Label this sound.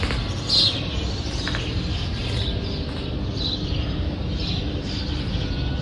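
bird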